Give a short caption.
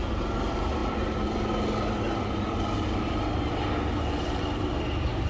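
HAL Dhruv twin-turboshaft helicopter flying a display pass.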